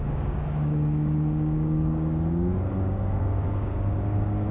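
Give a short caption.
Ferrari California's 4.3-litre V8 accelerating.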